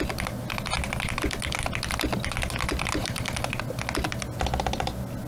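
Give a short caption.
Fast typing on a mechanical keyboard fitted with HK Gaming PBT keycaps: a dense, even clatter of keystrokes with a few brief pauses.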